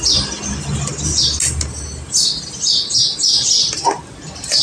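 Small birds chirping in the background, a quick run of short, high, downward chirps repeating several times a second, with a sharp click about a second in and a fainter one near the end.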